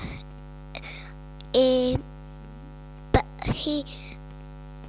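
Steady electrical mains hum on the recording. A short held voice sound comes about two seconds in, and a sharp click follows a little over a second later.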